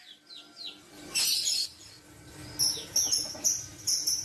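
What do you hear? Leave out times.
Caged quail calling: many short, falling chirps and whistles, overlapping as from more than one bird, over a steady faint hum.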